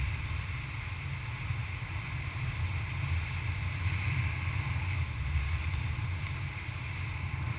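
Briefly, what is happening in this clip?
Wind from the airflow of paraglider flight rushing over the camera microphone.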